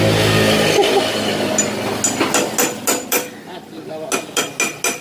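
Metal hand tool clinking against a Vespa's front wheel hub while it is being dismantled to reach the front wheel bearing: two quick runs of sharp metallic clinks, about five or six a second, each with a short ring. In the first second and a half a steady engine hum fades away.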